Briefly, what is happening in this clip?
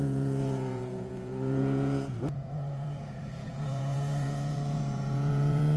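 Motorcycles passing close by one after another through a tight bend, each engine climbing in pitch as it accelerates out of the corner, the sound swelling and fading with each pass.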